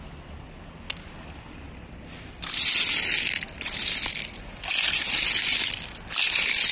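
Beach pebbles crunching and grinding against each other in four long scrapes, from about two and a half seconds in to near the end, after a single sharp click about half a second in.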